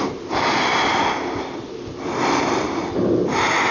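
A woman breathing audibly while holding yoga boat pose, with about three long breaths and quiet gaps between them.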